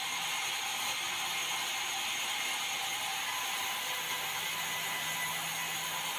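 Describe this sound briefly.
Band sawmill running and sawing red meranti timber.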